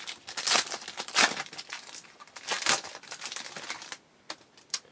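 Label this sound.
foil wrapper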